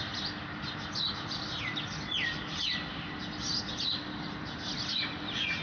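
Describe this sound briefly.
Birds nesting in a CCTV camera housing chirping.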